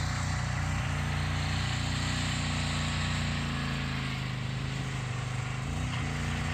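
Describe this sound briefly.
Six-wheeled Craftsman garden tractor's engine running under load while climbing a snowy hill, its pitch drifting up and down with the throttle.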